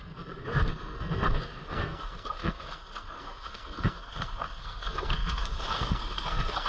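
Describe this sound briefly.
Water sloshing and splashing as people wade through a shallow, muddy river.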